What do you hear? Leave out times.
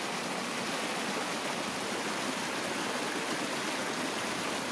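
Small creek waterfall cascading over rocks close by: a steady, unbroken rush of splashing, churning water.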